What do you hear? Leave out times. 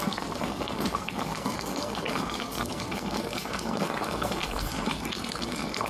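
Sweet chili and oyster sauce bubbling at a steady boil around shrimp in an electric skillet, with fine crackles throughout.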